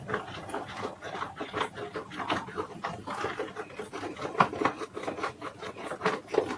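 A spatula stirring and folding a thick, foamy slime mixture in a glass bowl, making soft, irregular wet squishes and small sticky pops, several a second.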